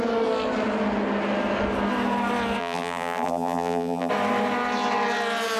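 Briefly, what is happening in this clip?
Engine of a race-prepared Toyota AE86, heard from inside the cabin during a lap of a circuit. It holds high revs, and the pitch drops and climbs again several times through gear changes and braking.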